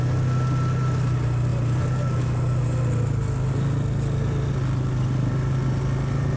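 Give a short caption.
ATV engine running at low speed, a steady low drone that wavers a little in pitch with the throttle, heard from on board the machine.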